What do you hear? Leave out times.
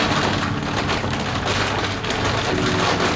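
Clear plastic packaging bag crinkling and rustling in quick, irregular crackles as it is pulled open around a backpack.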